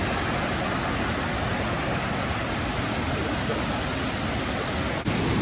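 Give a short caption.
A waterfall of the Kawazu Seven Falls rushing steadily over rock, a dense unbroken sound of falling water.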